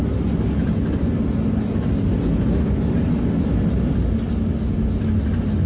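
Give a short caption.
City bus running along the road, heard from inside the cabin: a steady low engine drone with road noise, its pitch drifting up and down as the bus changes speed.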